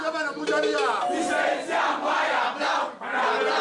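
A crowd of men shouting together, many voices raised at once in loud cries, with a brief lull about three seconds in.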